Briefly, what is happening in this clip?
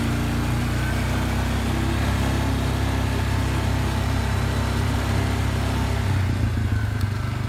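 ATV engine running steadily at low trail speed.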